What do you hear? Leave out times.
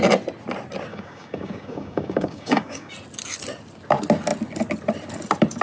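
Metal bar clamps being set on a wooden frame and tightened: irregular metallic clinks and clicks with wooden knocks.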